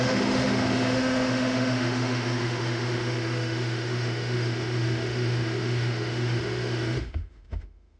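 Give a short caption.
Countertop blender motor running steadily as it blends a protein shake.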